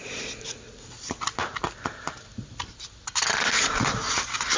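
A picture book's page being turned: a few faint ticks of the paper being handled, then a short paper rustle about three and a half seconds in.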